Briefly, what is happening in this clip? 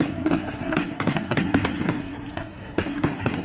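Aerial firework shells bursting in quick succession.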